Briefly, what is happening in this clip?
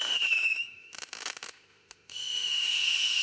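150-shot saturn missile battery firing a rapid stream of whistling shots: a continuous wavering whistle over sizzling and crackling, with many small pops.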